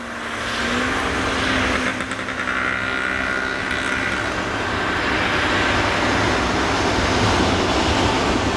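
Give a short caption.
Farm tractor diesel engines working under load as a tipping trailer unloads chopped maize onto a silage pile, with a steady low drone.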